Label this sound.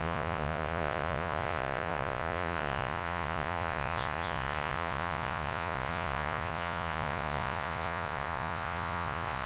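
model airplane engine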